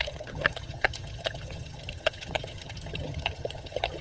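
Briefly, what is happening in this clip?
Underwater ambience picked up through a camera's waterproof housing on the seabed: a steady low hum with scattered sharp clicks and crackles at irregular intervals.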